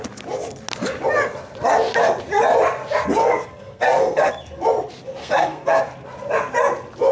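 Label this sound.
dog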